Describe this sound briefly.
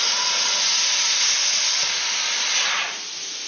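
Handheld plasma cutter cutting through the metal frame: a loud steady hiss of the arc and compressed air, breaking off briefly several times as the torch stops and restarts.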